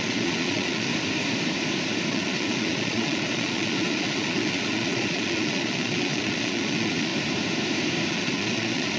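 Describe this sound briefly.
Whitewater of the Brooks River rushing over and below Brooks Falls, a steady unbroken noise.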